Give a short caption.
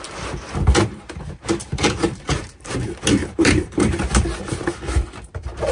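Cardboard handled by hand: shipping-box flaps rustling and a cardboard display box scraping and sliding against the box walls as it is worked up out of it, in a run of rubs and knocks.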